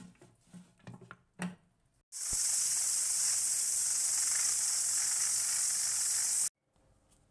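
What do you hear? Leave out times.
Pressure cooker lid being closed and its whistle weight set, with metal clicks and knocks.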